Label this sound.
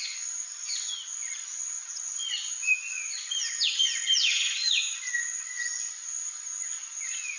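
birds and insects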